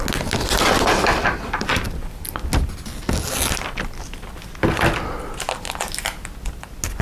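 Plastic packing tape being handled: pulled, crinkled and snipped with scissors, giving faint, irregular crackles and clicks.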